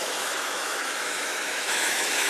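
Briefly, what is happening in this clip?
Oxyacetylene torch flame hissing steadily as it preheats a 3/8-inch metal plate, burning off a layer of acetylene soot before welding. The level swells and eases slightly as the flame moves over the plate.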